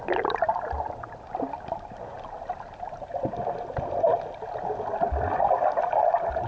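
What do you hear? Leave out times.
Muffled underwater sound through an action camera's waterproof housing.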